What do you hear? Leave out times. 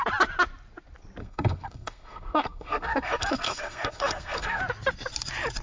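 Several sharp knocks and clatter on a small wooden fishing boat while a hooked fish is landed with a fish grip.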